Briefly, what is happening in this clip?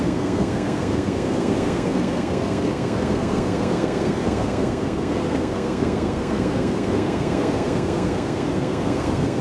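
Steady running drone of a new KONE TransitMaster escalator, heard while riding it down, with a faint steady hum.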